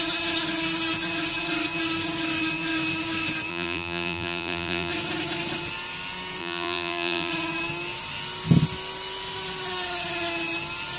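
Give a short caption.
Flexible-shaft rotary tool carving wood, its motor whining with a grinding hiss from the bit.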